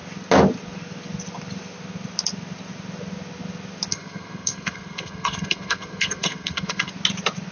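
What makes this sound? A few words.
computer keyboard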